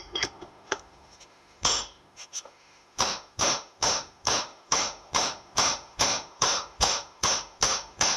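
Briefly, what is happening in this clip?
Hammer striking a bush driver to knock the old bushing out of a cast iron Powerglide's rear-band drum. A few light taps come first.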